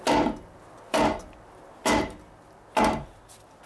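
Claw hammer striking a sawn-through, dry-rotted 2x6 wood stud four times, about one blow a second, knocking the cut section loose from its nails.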